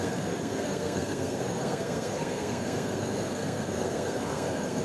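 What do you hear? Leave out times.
Steady, loud roaring noise of a commercial fry kitchen, unbroken and even.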